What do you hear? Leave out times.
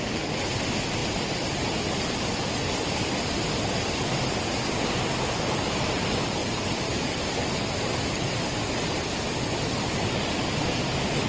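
The Weissbach mountain stream rushing and cascading over rocks in a narrow limestone gorge, a steady sound of running water.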